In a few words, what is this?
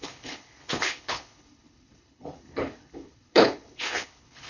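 handling noise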